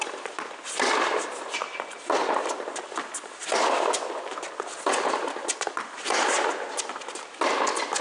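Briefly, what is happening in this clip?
Tennis rally.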